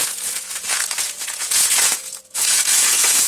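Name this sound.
bubble wrap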